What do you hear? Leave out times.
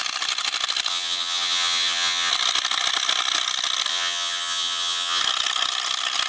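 Vintage tractor engine running steadily under load as it pulls a plough through the stubble field.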